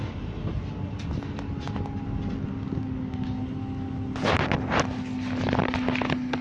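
Inside a moving city bus: steady running noise with a low whine that sinks slowly in pitch. A louder burst of hiss and rattle comes about four seconds in, with scattered clicks.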